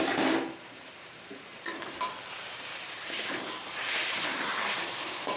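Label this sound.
pan and spatula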